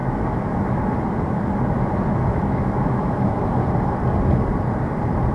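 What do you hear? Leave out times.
Car driving on a snow-covered road, heard from inside the cabin: a steady low rumble of tyres and engine that does not change.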